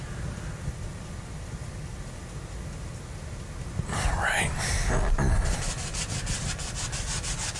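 Mostly quiet, with a brief murmured voice a little past the middle. Near the end, a stiff paint brush scrubs oil paint onto a stretched canvas in quick, faint strokes.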